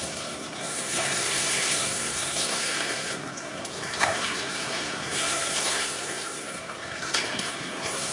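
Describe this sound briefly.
Water running from a tap into a partly filled ceramic washbasin while a hand scoops and pours water over a baby monkey, with small splashes.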